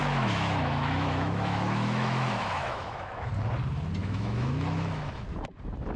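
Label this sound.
car engine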